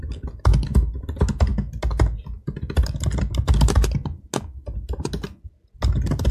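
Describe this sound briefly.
Typing on a computer keyboard: long runs of quick keystrokes with a few brief pauses between bursts.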